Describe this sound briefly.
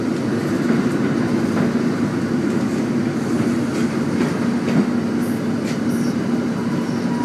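Steady running noise inside a moving diesel passenger train: a constant low engine drone over the rumble of the carriage, with a few faint clicks from the wheels on the rails.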